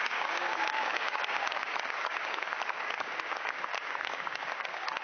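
Audience applauding: many hands clapping densely, breaking out all at once, with a few faint voices among it.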